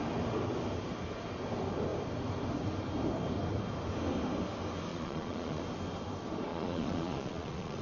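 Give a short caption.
Tupolev Tu-154B-2's three NK-8-2U turbofan engines running, steady jet noise with a thin high whine and small swells in level.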